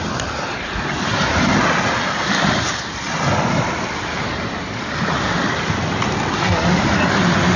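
Surf washing onto the beach in slow swells, with wind on the microphone. A couple of sharp clicks sound, one near the start and one later on.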